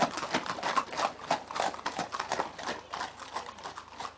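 Shod horses' hooves clip-clopping on a tarmac lane as several horses pass close by, a quick uneven patter of hoof strikes that thins out and fades towards the end as they move off.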